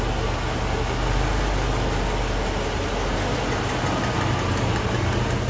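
Mercedes-Benz 560 SL's V8 idling steadily just after a cold start, heard with the hood open.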